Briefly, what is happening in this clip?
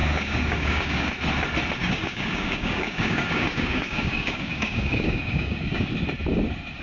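Bangladesh Railway intercity express coaches rolling past close by, their wheels clattering over the rail joints in a steady rush.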